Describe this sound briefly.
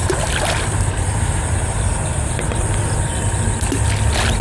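Low steady rumble with a few small, sharp plops as bait tossed by hand lands in canal water.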